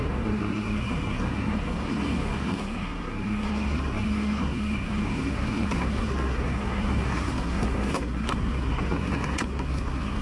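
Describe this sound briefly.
ATV engine running steadily while under way.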